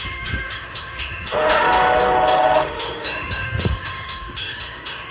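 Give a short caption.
Amtrak ACS-64 electric locomotive sounding its horn as it nears the grade crossing.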